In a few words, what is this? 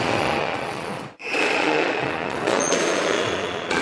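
squash ball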